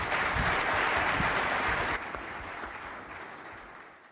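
Audience applauding: a loud, even clapping for about two seconds, then softer, fading out near the end.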